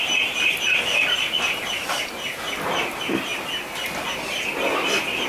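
Background birds chirping steadily and high, with chickens clucking now and then. Soft sounds of cooked chicken being pulled apart by hand come through faintly.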